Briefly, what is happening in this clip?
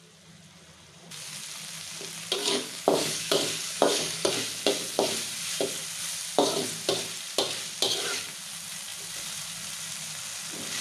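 A spatula scrapes and taps against a wok while onion, chilli and turmeric-coated beef testicles are stir-fried, with oil sizzling under the strokes.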